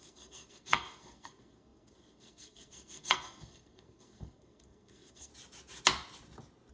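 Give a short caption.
Kitchen knife cutting a cantaloupe into wedges on a wooden cutting board.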